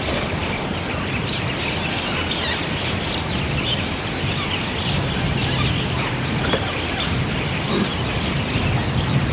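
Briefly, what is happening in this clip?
Outdoor natural ambience: a steady, high-pitched insect drone with a fine pulse, scattered faint crackles and chirps, and a low rumble beneath.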